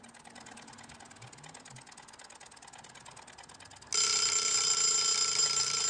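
Chicken-shaped wind-up kitchen timer ticking rapidly, then its bell suddenly ringing loud and steady about three and a half seconds in: the timer going off to say the cooking time is up.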